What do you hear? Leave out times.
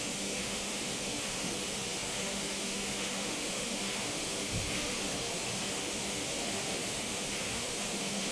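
Steady, loud machinery noise of a ship's engine room.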